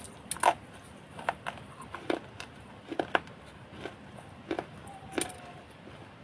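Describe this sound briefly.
Close-up crunching of a person biting and chewing pieces of a brittle baked-clay cup.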